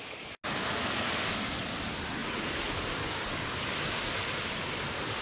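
Steady rushing of water over a low, wide rocky waterfall, mixed with wind on the microphone. The sound cuts out for an instant under a second in, then comes back louder.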